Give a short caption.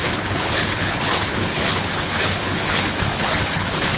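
RZFD-450 roll-fed kraft paper bag machine running at about 110 bags a minute.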